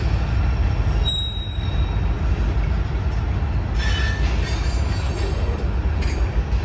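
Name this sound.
freight train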